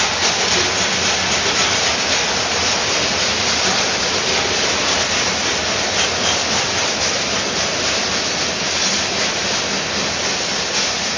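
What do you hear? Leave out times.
Freight train's covered hoppers and boxcars rolling past: steady noise of steel wheels running on the rails.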